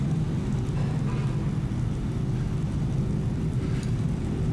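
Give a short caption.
Steady low drone and hum of a ferry's engines and hull vibration, with a few faint clicks.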